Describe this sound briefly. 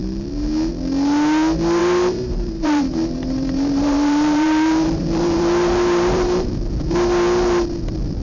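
Porsche Boxster's flat-six engine revving hard through an autocross course.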